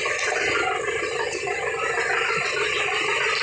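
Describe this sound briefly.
An off-road jeep coming up a dirt track toward the listener.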